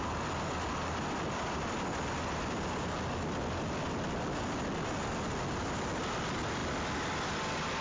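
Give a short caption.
Steady, loud rush of wind and road noise from an e-bike riding at speed in city traffic.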